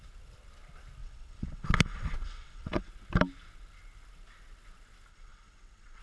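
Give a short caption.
Player movement and gear noise.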